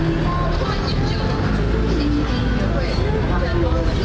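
Busy street ambience: steady road-traffic noise mixed with people's voices.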